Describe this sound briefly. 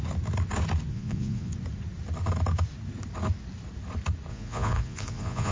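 TOPS Tanimboca puukko knife carving feather-stick shavings down a split piece of wood: repeated uneven scraping strokes of the blade, with a few sharp clicks.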